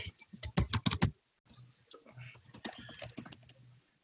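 Typing on a computer keyboard: a quick, loud run of keystrokes in the first second and a half, then fainter, scattered taps.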